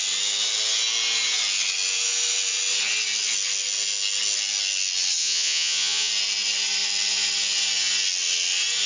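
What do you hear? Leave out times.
Angle grinder cutting through a KX250 dirt bike's steel drive chain.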